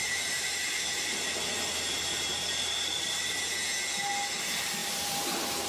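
KOTEC Newrun 7 multi-spindle beam drilling machine running through an automatic tool change: a steady mechanical hiss and hum with a thin whine that comes and goes, returning about four and a half seconds in.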